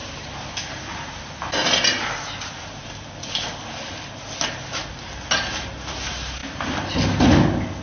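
A wet mop-string figure pushed with a mop, swishing and scraping over a wet concrete floor in irregular strokes, with knocks and clatters among them; the loudest is a thump about three quarters of the way through.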